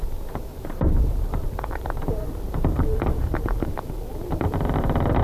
Utena, Lithuania, on tiny ice
LOM geophone on the very tiny ice at the park riverside. the ice work as membrane so you can hear speaking passengers...
Utenos apskritis, Lietuva, February 2020